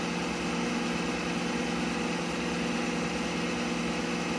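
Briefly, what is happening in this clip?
CNC milling machine spindle turning a small brass workpiece at steady speed, used as a lathe: a constant motor and drive hum with a few fixed tones, unchanging throughout.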